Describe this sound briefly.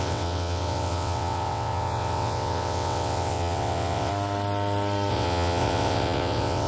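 Backpack brush cutter's small petrol engine running at a steady high speed while cutting grass, holding one even pitch throughout.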